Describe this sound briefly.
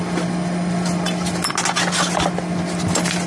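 Toilet seat being fitted to a ceramic toilet bowl by hand: scattered clicks and knocks of the plastic seat and hinge parts against the porcelain, with one sharper knock late on. A steady low hum runs underneath.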